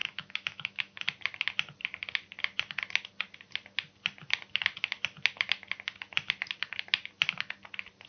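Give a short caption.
Continuous fast typing on a Zoom75 mechanical keyboard with stock factory-lubed BSUN Taro N Sweet Potato linear switches on heavy springs, a polycarbonate plate and MW Calico keycaps. It is a dense run of keystrokes.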